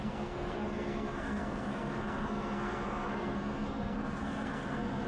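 Shop dust-collection vacuum running with a steady hum and rush of air, drawing through a four-inch flexible hose to suck up sawdust from the floor.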